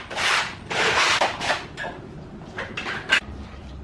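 A run of short rustling, scraping strokes, then a few light clicks and knocks about three seconds in: hand work cleaning and handling materials around a concrete counter.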